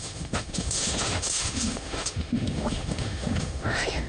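Irregular scuffs and knocks as a sheep is held and handled, its hooves shuffling on the packed-earth floor of the pen.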